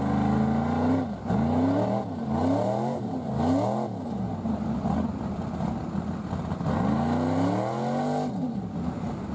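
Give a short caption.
Big-horsepower lifted Jeep's engine revving hard again and again, its pitch rising and falling in repeated sweeps.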